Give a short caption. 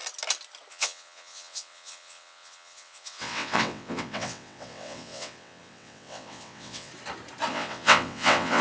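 Hands handling Ethernet cables and a network switch inside a metal wall cabinet: irregular clicks, taps and rubbing.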